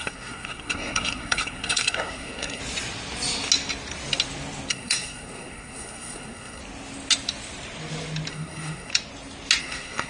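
Irregular sharp metallic clicks and taps from small screws and metal parts being handled while a scooter's lower stem bracket is taken apart. A dozen or so separate clicks, the loudest near the middle and again near the end.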